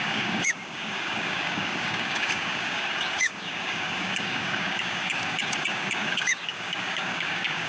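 Osprey calls during a feeding at the nest: three louder rising chirps about three seconds apart, then from the middle on a rapid run of short peeps, several a second, typical of chicks begging for food, over a steady background hiss.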